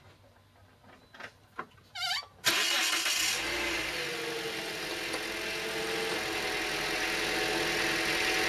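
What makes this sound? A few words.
car engine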